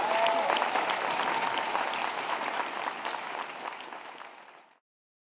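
Crowd applauding after a speech, with a few voices whooping near the start; the clapping cuts off abruptly about five seconds in.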